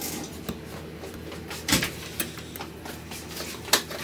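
Sharp, separate clicks and taps of small tools handled on a repair bench, about half a dozen, the loudest two near 2 and 4 seconds in, over a steady electrical hum.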